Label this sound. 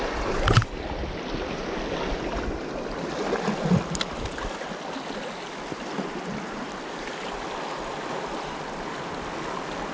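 sea waves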